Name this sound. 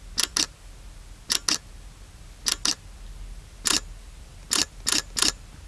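camera shutter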